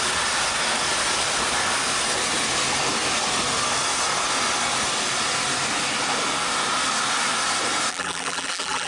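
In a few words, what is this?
steam locomotive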